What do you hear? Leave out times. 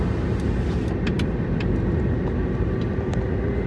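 A car driving: steady engine and tyre-on-road noise.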